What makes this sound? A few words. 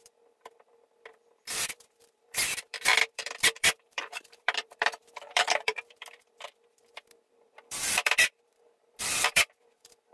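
cordless drill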